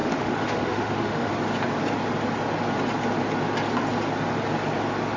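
Steady fan noise with a low hum, and a few faint clicks of the plastic radio-transmitter case being handled as its back cover comes off.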